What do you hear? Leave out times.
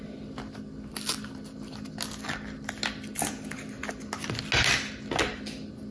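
Plastic-and-paper blister card of Panasonic CR2032 coin cells being bent and torn open by hand: scattered crinkling and clicking.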